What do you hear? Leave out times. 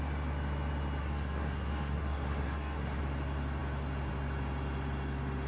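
Bristol VR double-decker bus's diesel engine running, heard from inside the lower saloon.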